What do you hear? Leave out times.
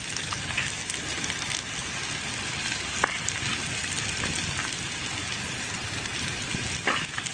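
Chopped tomatoes and onions sizzling in a frying pan over a wood fire while being stirred with a spoon.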